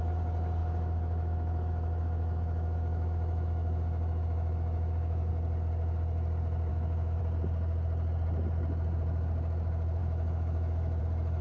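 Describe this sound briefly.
An abra's inboard diesel engine running steadily under way: a loud, unchanging low drone with a steady hum above it.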